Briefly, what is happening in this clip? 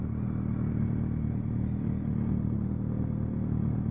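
Motorcycle engine running steadily at cruising speed with wind and road noise, heard from on board the bike.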